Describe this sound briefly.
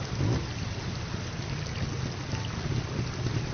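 Steady rush of a shallow woodland stream, with a trials motorcycle engine running at low revs underneath and a few short throttle blips.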